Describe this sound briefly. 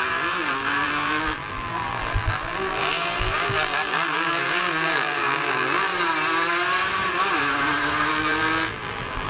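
150cc racing motorcycle engine at full throttle, heard from a camera on the bike: the pitch rises through each gear and drops at each upshift, again and again.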